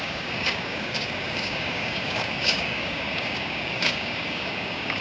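Steady rush of wind and breaking surf on a phone microphone, with irregular sharp crackling clicks about twice a second.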